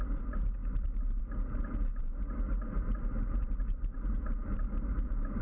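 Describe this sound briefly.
Steady wind and road noise on a GoPro mounted on a road bike at riding speed: a constant low rumble and rush with no breaks.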